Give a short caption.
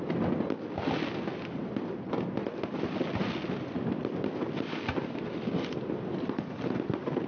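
Aerial fireworks bursting in quick succession: a continuous barrage of sharp bangs and crackling over a steady rumble.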